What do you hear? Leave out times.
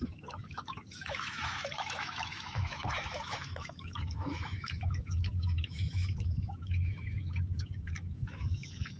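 Seawater sloshing and trickling against a small fishing boat's side.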